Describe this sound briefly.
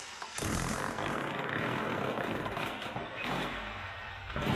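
Electric chipping gun (demolition hammer) running against a wall.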